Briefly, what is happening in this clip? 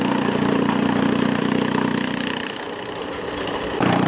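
Chaff cutter (straw chopper) running steadily and chopping corn stalks fed along its conveyor; the machine runs again after being repaired with a new, slightly smaller drive belt. Its hum shifts a few times as the load changes.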